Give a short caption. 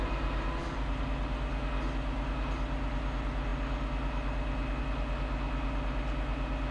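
Heavy diesel truck engine running steadily.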